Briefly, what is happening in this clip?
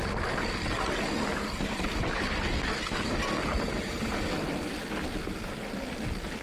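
Mountain bike riding down a dirt forest trail: a steady rumble of tyres rolling over dirt and wind on the camera microphone, with the bike rattling and sharp knocks now and then as it hits bumps.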